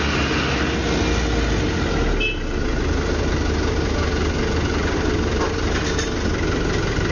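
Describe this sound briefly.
CAT 320D2 hydraulic excavator's diesel engine running steadily under working load as the machine digs and swings, with scattered light clicks and scrapes.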